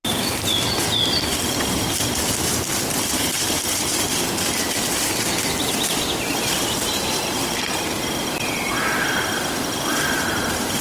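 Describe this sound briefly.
Woodland ambience.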